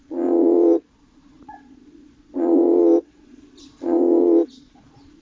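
Male red toad (Schismaderma carens) giving its mating call to attract females: three short, low, steady-pitched calls, each just over half a second long, the last two coming close together.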